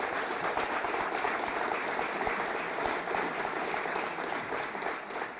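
Audience applauding, a dense, steady clapping that eases slightly near the end.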